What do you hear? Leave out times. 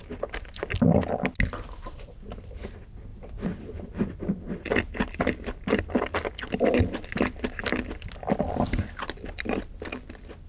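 Close-miked crunching and chewing of a rice-oat cookie.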